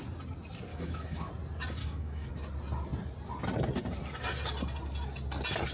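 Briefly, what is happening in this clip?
Handling noise from a vintage Bell & Howell movie camera being picked up and turned over, with a few sharp knocks.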